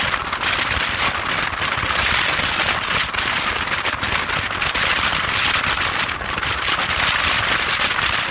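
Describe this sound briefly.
Steady wind rush buffeting the microphone of a motorcycle at motorway speed, with a crackling texture, over a low rumble of engine and tyres on the road.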